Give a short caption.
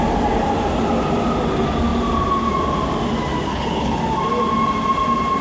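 Los Angeles Metro subway train at a station platform: a loud rumble.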